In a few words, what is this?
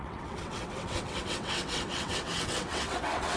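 scraping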